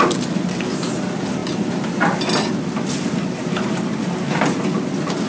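Kitchen knives chopping vegetables on cutting boards: scattered, uneven knocks of blades meeting the boards, over a steady low room hum.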